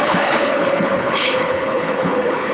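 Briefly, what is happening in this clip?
Munich U-Bahn train braking into the station, its traction motors whining on a slowly falling pitch over the running rumble of the wheels, with three short high-pitched hisses.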